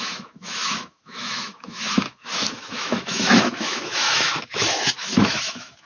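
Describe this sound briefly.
Cardboard shipping box being handled on a wooden desk.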